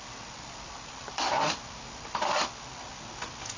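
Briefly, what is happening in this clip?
A small taped cardboard box being handled and pulled open by hand: a series of short rustles, scrapes and knocks of cardboard and packing tape.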